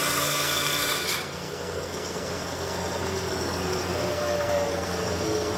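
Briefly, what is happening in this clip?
Band saw cutting a kerf into a hickory axe handle.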